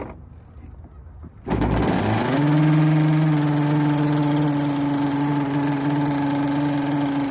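A 30cc two-stroke gasoline engine in a 4-foot RC speed boat starts about a second in and settles at once into a steady idle. A couple of light clicks come before it.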